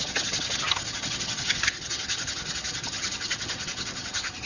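Sandpaper rubbing against the edge of a brass Marine Band harmonica reed plate in very rapid, short back-and-forth strokes, a steady scratching that rounds and smooths the plate's edges and corners.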